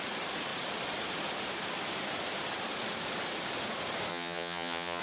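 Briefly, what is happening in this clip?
Loud, steady rush of water flowing over rock in a shallow stream.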